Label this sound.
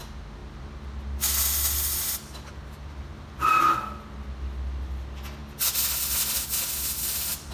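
MIG welder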